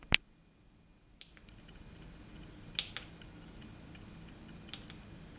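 Three sharp clicks in quick succession at the start, then a few scattered fainter clicks over a faint steady high tone and low hum.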